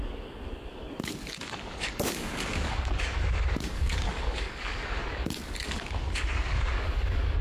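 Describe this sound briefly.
Rifle gunfire during live-fire shooting practice: many single shots at irregular intervals, some loud and close, others fainter.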